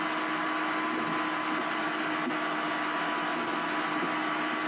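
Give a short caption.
Steady hum inside a stopped Chevrolet Tahoe's cabin, from the idling engine and blower fan.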